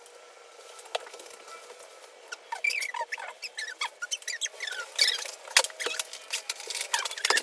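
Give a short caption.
Clicking, scraping and rattling of an Alesis Nitro Mesh drum rack's metal tubes and clamps being handled and fitted together.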